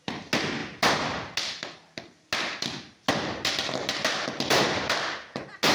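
Firecrackers strung on burning effigies going off one after another: a rapid, irregular string of sharp bangs, several a second, each trailing off.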